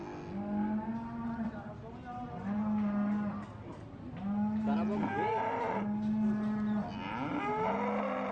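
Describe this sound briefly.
Cattle mooing over and over.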